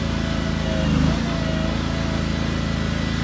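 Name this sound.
skid steer engine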